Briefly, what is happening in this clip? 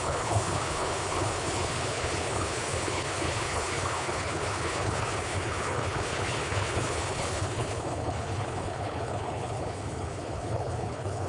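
Boeing 737-800's CFM56-7B turbofan engines running at taxi power as the jet rolls slowly past: a steady jet rumble.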